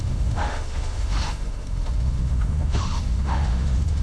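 Wind buffeting the microphone in a heavy low rumble, growing stronger in the second half, with a few brief faint muffled sounds over it.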